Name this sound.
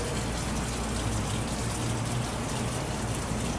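grilling food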